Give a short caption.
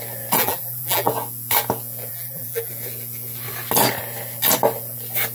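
A nearly empty plastic squeeze bottle of white glue squeezed hard over and over, giving short sharp pops as it spurts out the last of the glue.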